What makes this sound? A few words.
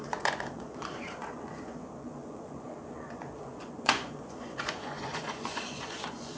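plastic light fixture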